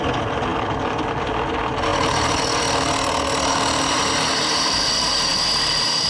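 Drill press running, its 1/4-inch drill bit cutting down into the head of a hex-socket (Allen) bolt clamped in locking pliers. A high, steady whine from the bit cutting metal joins the motor sound about two seconds in and grows.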